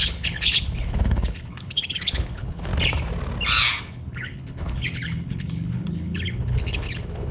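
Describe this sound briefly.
A flock of budgerigars chirping in short, irregular bursts.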